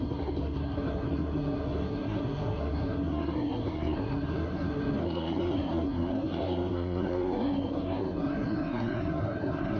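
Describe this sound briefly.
A motor vehicle running steadily, with a few short high beeps now and then.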